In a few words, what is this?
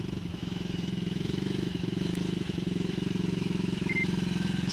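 dirt bike engine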